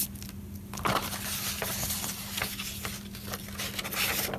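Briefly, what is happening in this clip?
Paper rustling and scraping as hands press and smooth a photo print down onto a painted journal page.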